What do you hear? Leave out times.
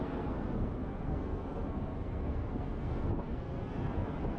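Riding a scooter along a street: steady engine, road and traffic noise.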